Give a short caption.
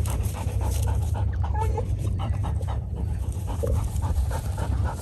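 A black retriever panting rapidly close by, over a steady low rumble.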